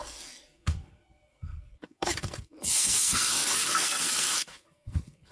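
Water spraying in a steady hiss for almost two seconds, starting about halfway through and stopping abruptly, as apples are rinsed in a metal colander. A few short knocks come before and after it.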